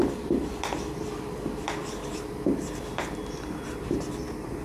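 Marker writing on a whiteboard: short, irregular squeaks and taps as the pen tip strokes and lifts off the board.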